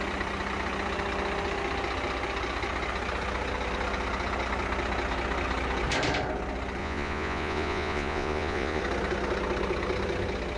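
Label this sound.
truck engine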